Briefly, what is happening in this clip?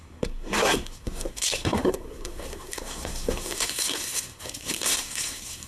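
Plastic wrapping torn and crinkled while a cardboard trading-card box is opened and handled: a long run of irregular sharp crackles and rips.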